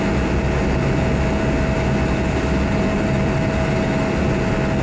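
TIG welding arc on a flange joint of 104 mm sanitary pipe, giving a steady even hiss with a faint steady tone under it.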